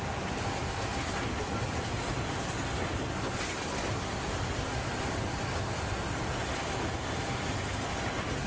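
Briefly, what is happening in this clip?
Inside the cab of a Škoda-built BDZ class 44 electric locomotive running at about 120 km/h: steady track and running noise.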